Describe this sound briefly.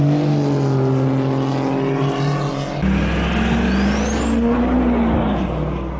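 Vehicle engine revving up and easing off, its pitch rising and falling.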